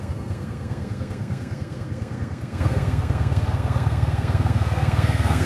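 Motorbike engine running close by, a low, even pulsing engine sound that gets louder about two and a half seconds in and then holds steady.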